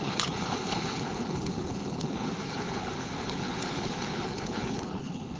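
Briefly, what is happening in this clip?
Campfire being lit.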